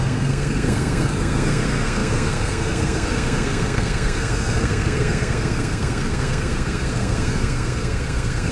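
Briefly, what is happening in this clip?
Ride-along sound of a motor scooter in slow city traffic: steady engine and road rumble.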